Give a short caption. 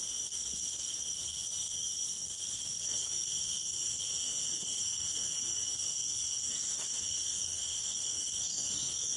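Forest insects droning in a steady chorus of several constant high-pitched tones.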